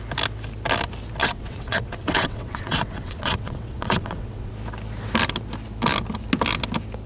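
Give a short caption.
Phillips screwdriver tightening the blend door actuator's mounting screws into its plastic housing.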